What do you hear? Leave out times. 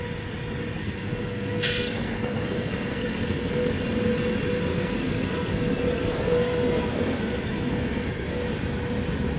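Passenger express hauled by a WAP-7 electric locomotive running past at speed.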